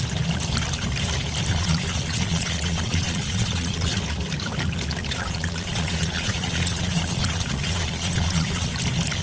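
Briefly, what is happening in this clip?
Steady trickle of running water, even and unbroken.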